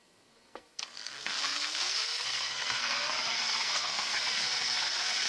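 A Lego train locomotive's small electric motor and gears whirring as it pulls away, after a short click about half a second in; the whine rises in pitch as the train picks up speed, then runs steadily.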